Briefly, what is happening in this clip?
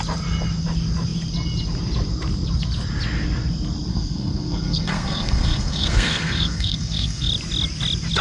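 Insects calling.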